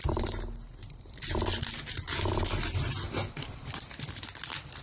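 Foil booster pack wrapper of a Pokémon card pack being torn open and crinkled by hand: a run of crackly rips, with a short lull about a second in.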